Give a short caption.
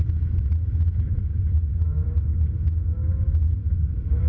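Toyota 86 rally car's flat-four engine being driven hard on a gravel stage, its revs repeatedly climbing and falling back as it accelerates and changes gear, heard from the car's rear under a heavy low rumble of road and wind noise. Scattered sharp ticks of gravel hitting the car.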